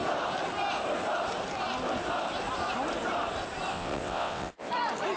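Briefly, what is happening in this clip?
A large group of men shouting the rhythmic running call of the Hakata Gion Yamakasa float bearers, "oisa", over a crowd.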